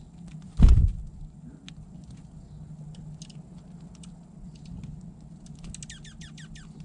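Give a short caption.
Small birds, dark-eyed juncos among them, pecking and scratching in seed on snow right beside the camera: scattered light taps and clusters of quick high ticks.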